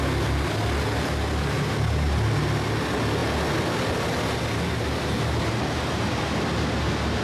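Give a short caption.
JR Shikoku 2000 series diesel railcars pulling away from the platform, their diesel engines working under load. The low engine note shifts in steps as the train gathers speed, over the rushing noise of the train running past.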